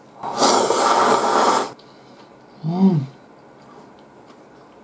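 A person slurping a mouthful of tsukemen noodles in one loud, airy pull lasting about a second and a half, then a short closed-mouth hum of "mm" while chewing, about three seconds in.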